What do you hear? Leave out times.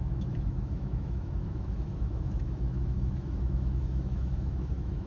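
Steady low rumble of a car's engine and tyres on a wet road, heard from inside the cabin.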